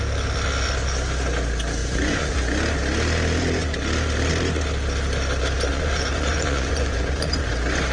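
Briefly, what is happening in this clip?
Chinese 150 cc ATV engine running steadily while towing a small trailer over a rough dirt track, with occasional knocks and rattles from the trailer and its drawbar.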